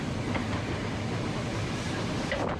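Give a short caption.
Steam train running along jointed light-railway track: a steady rumble of wheels on rails, with occasional sharp clicks as the wheels cross rail joints. The locomotive is a Hunslet Austerity 0-6-0 saddle tank.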